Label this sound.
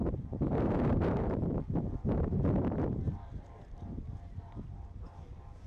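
wind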